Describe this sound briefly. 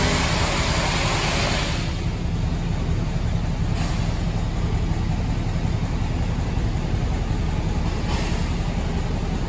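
Cummins X15 inline-six diesel engine idling steadily in a 2018 International LT truck.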